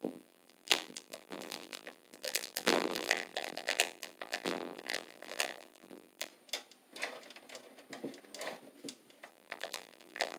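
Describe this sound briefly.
Irregular clicks, taps and scraping as the wires of a Romex electrical cable are handled and worked into a metal breaker panel.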